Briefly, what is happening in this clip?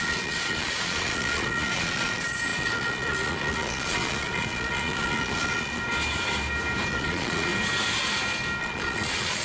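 Long freight train of covered hopper cars rolling past: a steady rumble and clatter of wheels on rail, with a thin, steady high-pitched ringing tone held over it throughout.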